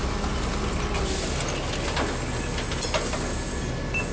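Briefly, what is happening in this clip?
Garbage truck running steadily while it ejects a load of recycling out of its raised tailgate: a low engine drone under the rustle and scattered clatter of cardboard and other recyclables falling onto the pile.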